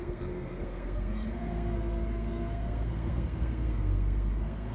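Scania N230UD double-decker's diesel engine and driveline running under way, heard from the open top deck: a steady low rumble with a faint whine that rises and then settles, the whole getting a little louder about a second in.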